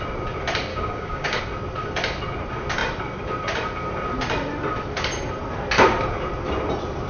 Sound from Factory
Zoom H4n +Rode NT4